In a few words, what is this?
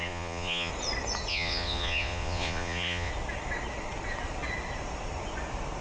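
bird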